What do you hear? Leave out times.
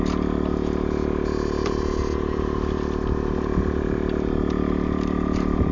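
A steady mechanical drone, a stack of unchanging tones, with a few faint knocks and scrapes over it.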